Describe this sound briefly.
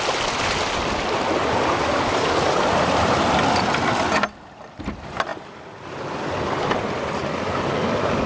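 Fast-flowing mountain stream water rushing steadily and loudly over rocks.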